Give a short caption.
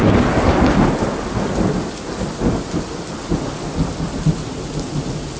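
Thunderstorm.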